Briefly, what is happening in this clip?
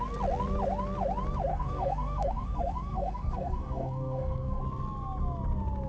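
Emergency vehicle sirens.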